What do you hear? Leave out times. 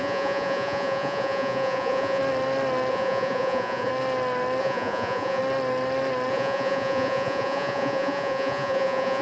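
Parrot Disco fixed-wing drone's electric motor and pusher propeller running at a steady cruise. It makes a constant whine that wavers slightly in pitch, over a rush of wind noise.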